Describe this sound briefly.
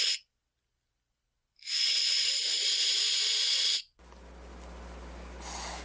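Angry domestic cat.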